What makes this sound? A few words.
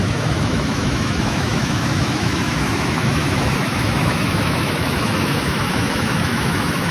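waterfall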